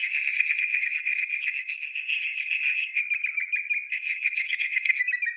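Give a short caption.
White-rumped shama (murai batu) singing.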